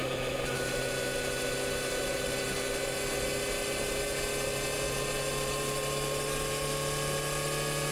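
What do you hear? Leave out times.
Kawasaki Z900RS's 948 cc inline-four on its stock exhaust, heard from on the bike at expressway speed over steady wind rush.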